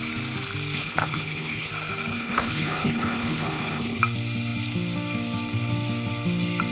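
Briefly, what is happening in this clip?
Beef cubes sizzling in hot cooking oil and sesame oil in a pot.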